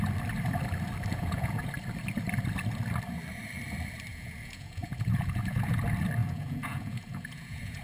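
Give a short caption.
Muffled underwater noise of scuba exhalation bubbles heard through a GoPro housing.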